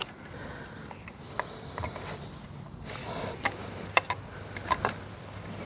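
Scattered light clicks and knocks of tools and metal bike parts being handled during assembly of an electric bike.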